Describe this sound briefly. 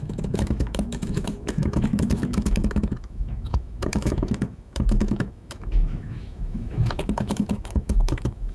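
Typing on a computer keyboard: a run of quick, uneven key clicks in bursts with short pauses between words.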